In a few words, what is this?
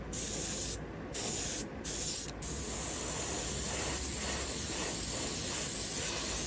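airbrush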